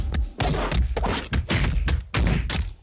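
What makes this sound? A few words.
thumps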